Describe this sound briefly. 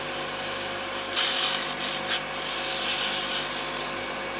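Wood lathe running steadily with a turning tool cutting a spinning stick of wooden beads.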